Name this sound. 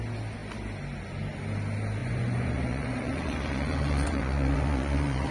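engine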